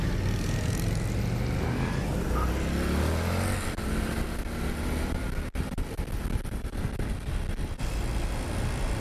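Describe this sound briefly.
Indian FTR 1200's 1203cc V-twin running under way with an Akrapovič aftermarket exhaust, heard from the rider's seat, mixed with steady wind rush over the microphone.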